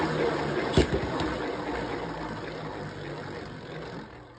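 Two Beyblade spinning tops, Mirage Fafnir and Cho-Z Achilles, whirring and scraping against each other in a plastic stadium, with one sharp clash about a second in. The sound fades steadily toward the end.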